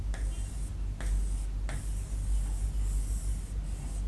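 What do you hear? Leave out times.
Pen drawing on an interactive whiteboard screen.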